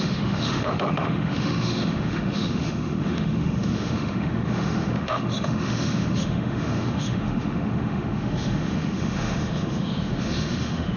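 Steady low rumble of the container ship's and tugboats' engines, with a few short high chirps and one sharp click about five seconds in.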